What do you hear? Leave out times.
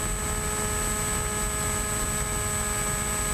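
The electric motor and pusher propeller of an AXN Floater-Jet RC plane whining at a steady pitch in flight, under heavy wind rush on the plane's onboard camera.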